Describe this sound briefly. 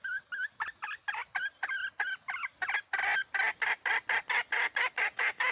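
Female red junglefowl calling.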